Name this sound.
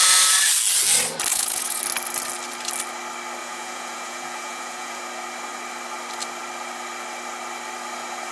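jigsaw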